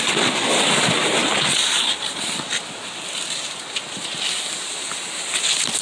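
Maize leaves rustling and swishing against the person and the phone while pushing through a standing maize crop, loudest about a second in, with one more sharp brush near the end.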